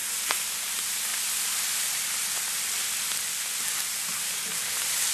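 Chicken thigh strips and sliced onions sizzling on the hot steel plate of a fire-plate grill, a steady hiss, with a sharp click under half a second in as a metal spatula strikes the plate.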